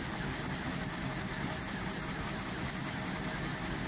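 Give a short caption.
Kaman K-MAX helicopter running on the ground at idle: the T53 turboshaft whining steadily over the rumble of its intermeshing rotors turning.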